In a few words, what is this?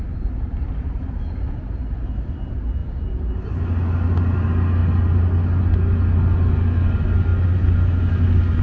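engine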